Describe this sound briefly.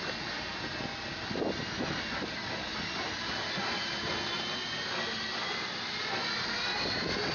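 Safari truck driving along a rough dirt road.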